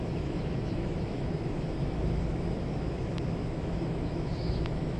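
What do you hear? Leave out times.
Steady outdoor background noise, mostly a low rumble, with a few faint, short high chirps scattered through.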